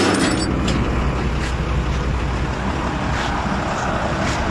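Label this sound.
truck engine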